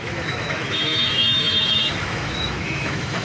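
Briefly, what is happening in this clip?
Road traffic noise.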